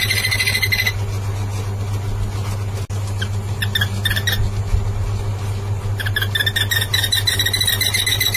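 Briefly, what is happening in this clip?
Takur tenggeret barbet (yellow-eared barbet) calling.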